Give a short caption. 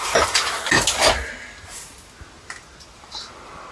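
Scuffing and clattering of someone clambering over rock in a low cave passage.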